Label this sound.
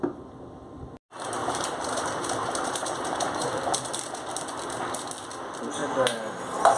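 spatula stirring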